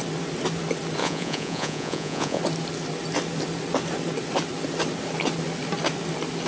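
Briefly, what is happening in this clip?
Close-miked biting and chewing of a fresh green-leaf lettuce wrap.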